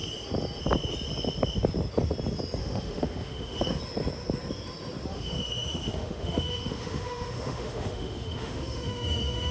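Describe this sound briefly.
Passenger train wheels squealing against the rails on a curve: a high-pitched squeal that comes and goes over the steady rumble and clatter of the running coaches.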